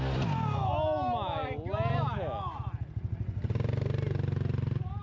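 Small four-stroke pit bike engine running with an even low putter, cut off abruptly a fraction of half a second in and picking up again. Its note swells and holds for about a second near the middle, then drops back.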